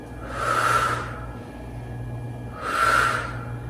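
A woman's forceful breathing during a resistance-band tricep press: two airy exhales about two seconds apart, in time with the repetitions.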